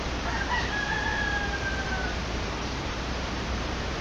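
A faint, drawn-out animal call, about two seconds long and falling slightly in pitch, heard over near-silent room tone.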